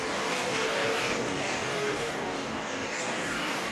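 Late model stock cars racing around a short oval track, several engines running hard together in a loud, steady drone.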